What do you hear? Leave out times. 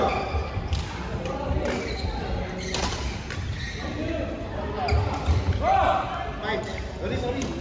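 Badminton play on an indoor court: sharp racket strikes on the shuttlecock and sneakers squeaking on the court floor, with voices in the background.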